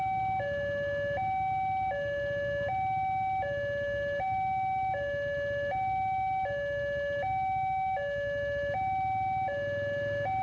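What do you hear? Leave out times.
Railway level crossing warning alarm sounding its two-tone signal, a higher and a lower tone alternating evenly and repeating without pause, while the crossing is closed for an approaching train.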